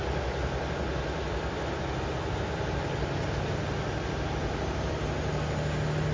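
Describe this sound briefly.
Steady engine drone and road noise heard inside a vehicle cruising at highway speed, with a low engine hum that shifts slightly in pitch now and then.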